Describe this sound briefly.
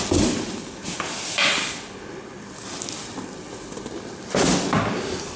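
Used winter boots being handled in a cardboard box: rustling and dull knocks of leather uppers and rubber soles against each other and the cardboard, in three bouts with short lulls between.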